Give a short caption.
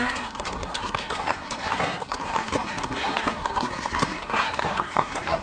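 Horse's hooves clip-clopping steadily as it is ridden, with people talking in the background.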